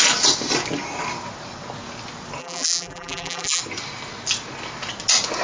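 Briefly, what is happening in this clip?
Mukbang eating sounds.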